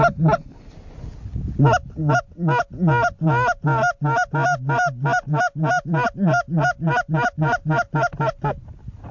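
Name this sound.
goose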